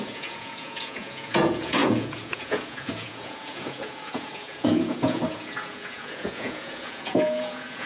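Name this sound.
liquid pouring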